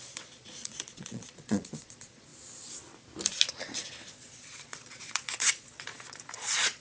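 Sheet of origami paper being folded in half and smoothed flat by hand on a tabletop, with several short papery rubbing swishes as fingers press and slide along the fold.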